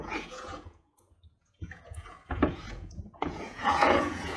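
A black ladle stirring and scraping thin curry gravy in a non-stick pan, with a few sharp clicks of the ladle against the pan. The sound cuts out for about a second near the start, then the stirring resumes.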